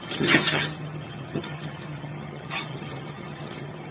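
A spoon stirring and scraping through crumbly ragi flour dough in a steel bowl: a few soft, short scrapes, the clearest about half a second in.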